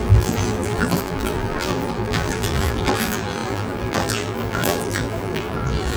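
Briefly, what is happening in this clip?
Eating sounds up close: fingers squishing and mixing rice and curry on steel plates, with chewing and lip smacks.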